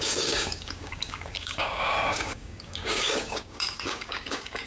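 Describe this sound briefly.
A person chewing and biting food close to the microphone, with irregular crunching and crackling over a steady low hum.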